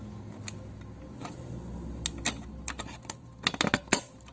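Plastic clicks and snaps of a CPU cooler's push-pin fasteners being pressed down and locked into the motherboard. The clicks are scattered, with a quick run of louder ones near the end.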